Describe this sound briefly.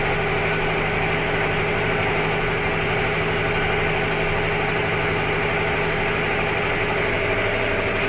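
A machine running steadily with an engine-like hum, holding a few steady tones that shift slightly in pitch a few times.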